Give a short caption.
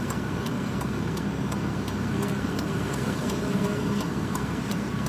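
Nissan Patrol GQ's RD28 2.8-litre turbo-diesel straight-six idling, heard from inside the cabin through a 3-inch exhaust with no mufflers, with a steady ticking.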